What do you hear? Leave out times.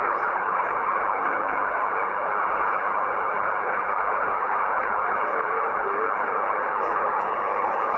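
Steady hiss of band noise from a Yaesu transceiver's receiver on 27.225 MHz lower sideband, with no station transmitting. The static is thin and narrow-toned, as heard through a sideband filter.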